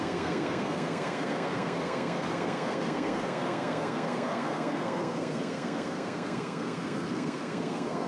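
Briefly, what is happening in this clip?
Inside a 1966 MR-63 rubber-tyred Montreal metro car running through a tunnel: a steady loud rumble from the running gear.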